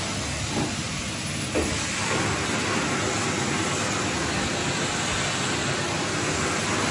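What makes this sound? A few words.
vacuum cleaner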